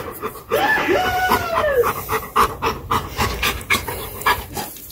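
Golden retriever panting quickly, about three breaths a second, breaking about a second in into a short whining moan that rises and falls in pitch before the panting resumes.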